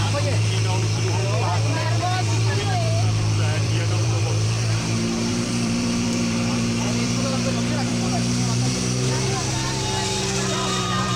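Portable fire pump engine running hard and steady, its note shifting about halfway through as it pumps water out through the hoses, with spectators' shouting over it.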